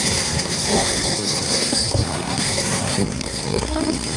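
Water lapping and slapping lightly against a kayak's hull, in irregular small knocks over a steady hiss.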